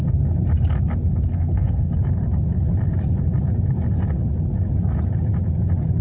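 Steady low rumble of a car's engine and tyres, heard from inside the cabin while the car drives along a street.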